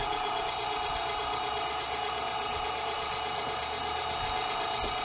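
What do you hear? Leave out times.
MEAT! Your Maker electric meat grinder running steadily under load, pushing ground venison through the fine grinding plate.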